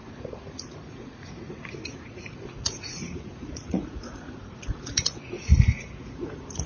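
Eating sounds: chewing with a few sharp clicks and taps of a metal spoon against a bowl, the loudest about three seconds in, and a dull thump near the end.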